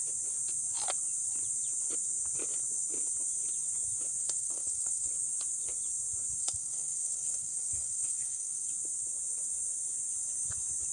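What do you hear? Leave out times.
A steady, high-pitched drone of insects runs throughout, the loudest sound, with scattered close-up clicks and crunches of chewing and tearing crispy deep-fried pork knuckle by hand.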